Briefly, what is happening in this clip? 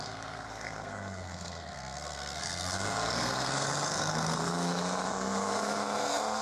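Green John Deere tractor's engine pulling a weighted sled under full load.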